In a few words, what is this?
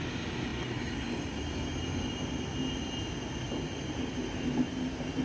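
passenger train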